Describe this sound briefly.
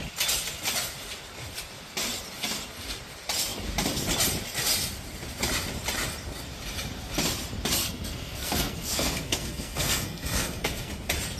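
A freight train hauled by a Softronic Transmontana electric locomotive passes slowly at close range.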